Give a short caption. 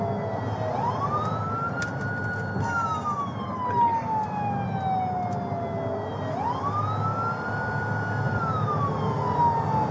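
Police car siren on a wail cycle: each cycle rises quickly, holds briefly at the top.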